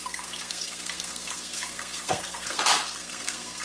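Water trickling and bubbling in an aquaponics fish tank over a steady hum, with small drips and pops. Between two and three seconds in, a small plastic container is dipped into the tank water with two short splashes as it is filled with fish water.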